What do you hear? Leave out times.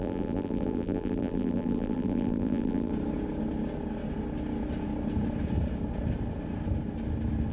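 Federal Signal 2T22 dual-tone siren winding down slowly, its chord of several tones gliding gradually lower and growing fainter.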